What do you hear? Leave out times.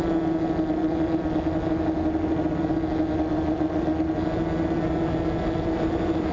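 DJI F550 hexacopter's six electric motors and propellers whirring steadily in flight, heard up close from the camera it carries: a loud, even hum whose pitch wavers slightly.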